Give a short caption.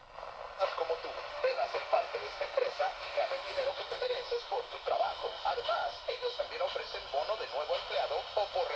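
AM broadcast from the small built-in speaker of a National Radicame C-R3 radio/camera, thin and tinny with no bass.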